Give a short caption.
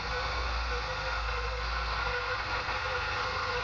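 Steady in-cab noise of a Kenworth T2000 semi-truck driving in heavy rain: engine running, with an even hiss of rain and wet road.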